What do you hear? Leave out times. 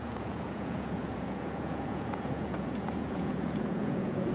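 Tyres of a KBO Compact folding electric bike rolling over a sandy gravel path, a steady noise with a few light clicks, mixed with wind noise on the microphone.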